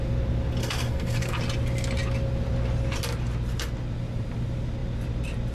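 Small metal parts of a figurine built from old toaster parts clinking and rattling as it is picked up and handled, a handful of light metallic clicks over a low steady hum.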